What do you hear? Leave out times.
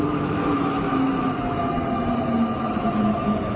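Santiago Metro train running into a station.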